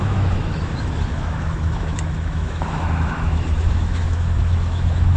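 Steady outdoor background of flowing canal water and wind on the microphone, with a low hum underneath and a couple of faint ticks.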